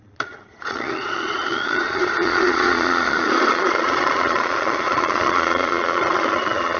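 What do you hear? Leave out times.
Corded electric drill cutting a hole through the car's sheet-metal panel: a short run that winds down and a few clicks.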